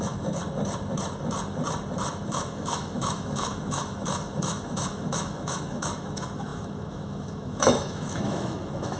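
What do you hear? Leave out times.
Chef's knife slicing a red onion thinly on a wooden chopping board.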